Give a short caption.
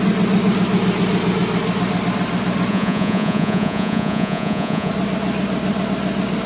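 Freshly installed carbureted V8 in a Dodge D-100 pickup idling steadily with an even, pulsing beat, during break-in with its ignition timing still set slow.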